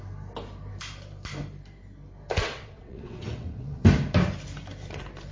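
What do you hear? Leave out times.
Scattered knocks, clicks and clatter of kitchen things being handled.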